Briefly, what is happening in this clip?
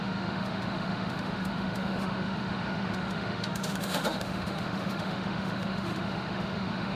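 Heavy armoured-vehicle diesel engines running steadily at idle, a low hum whose pitch and loudness shift from shot to shot.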